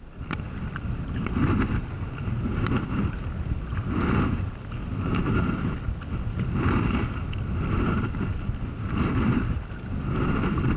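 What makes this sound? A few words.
kayak paddle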